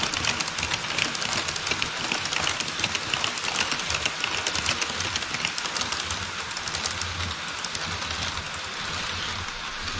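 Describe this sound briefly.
HO-scale model trains, an E5 series shinkansen and a freight train, running on KATO Unitrack: a steady clatter of small metal wheels clicking rapidly over the rail joints.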